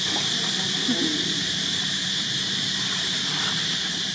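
Steady, high-pitched drone of insects, with a faint low hum beneath it.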